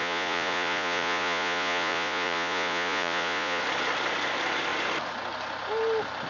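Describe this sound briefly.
Heavy-lift helicopter's rotor and turbines: a steady rushing noise with a high whine.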